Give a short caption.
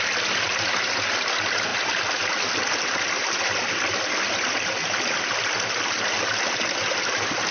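Shallow, rocky stream running steadily around wading boots, with a few small splashes as the feet move through the water.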